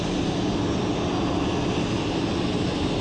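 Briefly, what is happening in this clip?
Steady whine and rumble of jet airliners on the apron, with several held whining tones.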